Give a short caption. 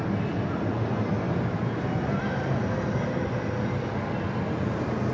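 Steady rumble of an elevated ride car rolling along its track, running evenly throughout, under the general din of an indoor arcade.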